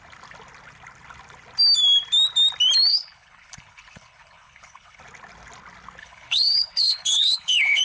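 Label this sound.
magpie-robin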